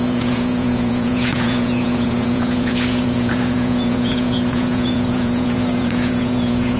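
Steady outdoor background drone, a low hum under constant high-pitched tones, with a few faint sharp knocks, the loudest about a second in.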